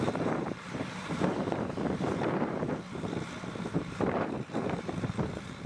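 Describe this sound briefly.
Chamberlain 9G tractor engine running steadily under load as it drags a weighted tractor-pull sled.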